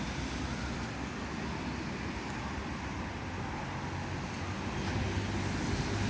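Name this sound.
traffic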